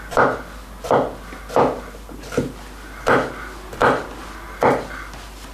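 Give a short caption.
Kitchen knife chopping bell pepper on a wooden cutting board.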